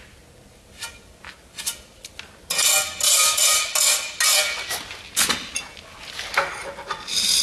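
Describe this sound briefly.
Bricklayer's steel trowel scraping mortar against bricks and joints while filling in the joints of cut skewback bricks, in short irregular strokes.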